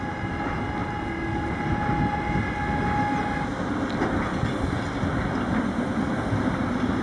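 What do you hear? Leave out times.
Siemens ES64F4 Eurosprinter electric locomotive hauling a train of empty flatcars past on the rails.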